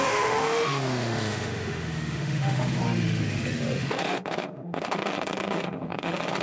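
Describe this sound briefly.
A car engine held at high revs while its tires spin in a smoky burnout, the revs surging up and down over and over.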